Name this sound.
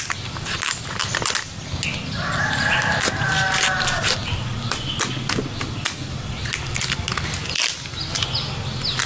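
knocks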